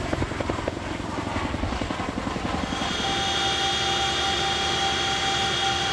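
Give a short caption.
CH-47JA Chinook tandem-rotor helicopter.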